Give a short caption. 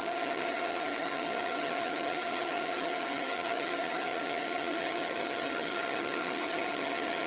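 Foundry furnace blower running steadily during a cast-iron melt: an even rushing noise with a constant whine.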